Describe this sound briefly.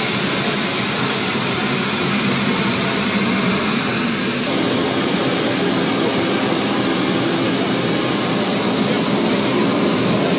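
Steady rushing noise of the Be-200 amphibious aircraft's turbofan engines.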